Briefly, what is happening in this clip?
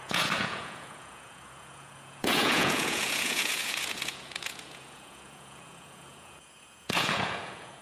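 60-gram canister firework shells going off.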